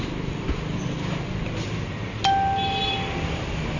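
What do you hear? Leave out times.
Steady low background rumble.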